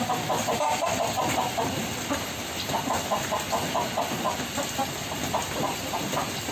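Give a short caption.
Game-fowl chickens (Thai fighting-cock crosses) clucking in short runs of quick repeated clucks.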